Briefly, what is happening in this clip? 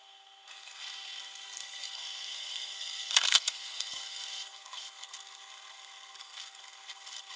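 Kitchen handling sounds: clicks and knocks with a stretch of running water at a steel sink.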